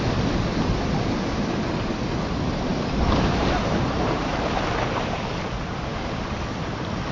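Sea surf washing against a rocky shore with wind buffeting the microphone, a louder wash of water about three seconds in.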